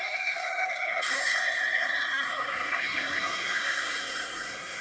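Fire truck siren sounding one long tone that slides steadily lower in pitch.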